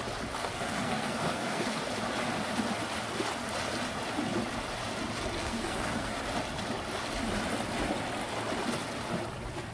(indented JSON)
{
  "title": "淡水區文化里, New Taipei City - tide",
  "date": "2016-03-02 12:23:00",
  "description": "The river, tide\nZoom H2n MS+XY",
  "latitude": "25.17",
  "longitude": "121.43",
  "timezone": "Asia/Taipei"
}